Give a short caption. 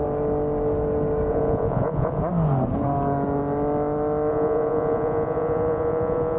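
Yamaha MT-09's inline three-cylinder engine through a Yoshimura R55 slip-on exhaust, running under way at cruising speed.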